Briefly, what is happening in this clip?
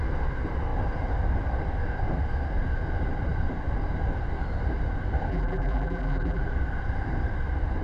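Electric commuter train running at speed, heard from inside the driver's cab: a steady low rumble of wheels on rail with a steady higher hum over it.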